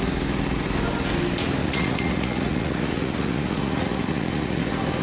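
Troy-Bilt Vortex 2890 three-stage snowblower running steadily under load while throwing snow, with a few sharp clicks.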